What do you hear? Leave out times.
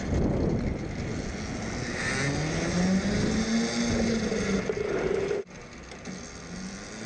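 Go-kart motor heard from on board, speeding up and slowing down in long rising and falling sweeps; the sound breaks off abruptly a few times.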